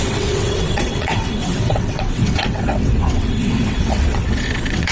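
Several sharp plastic clicks and knocks as a mains plug and an extension-board switch are handled to power up a CRT TV, the loudest about a second in and near the end.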